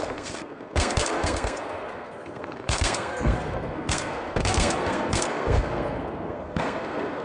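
Automatic rifle fire in several short bursts, with a dense echo trailing between them.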